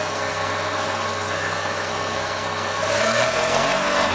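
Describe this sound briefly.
Gravely 817 garden tractor's engine being started through its newly installed muffler: three short cranking tries that each die away.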